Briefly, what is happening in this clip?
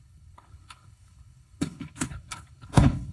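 Die-cast model car being handled and set back on a shelf: a few faint ticks.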